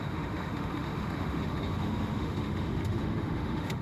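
Diesel engine of a truck tractor unit running steadily with a low rumble, with two short clicks about a second apart near the end.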